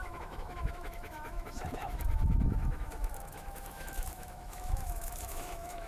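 A large dog-like canine panting close to the microphone, with a faint wavering tone underneath. A single low thump about two seconds in is the loudest sound.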